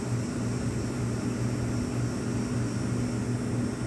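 Ice-O-Matic ice machine running with a steady, loud hum.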